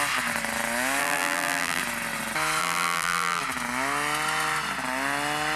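Homemade scooter's 70 hp snowmobile engine running under load, its pitch rising and falling several times as the throttle is worked, while it pulls away carrying two riders on sand.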